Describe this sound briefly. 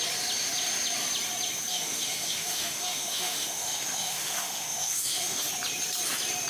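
Outdoor wildlife ambience.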